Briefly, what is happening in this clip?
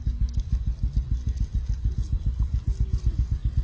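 A small engine running steadily, its exhaust beat a rapid, even low pulse.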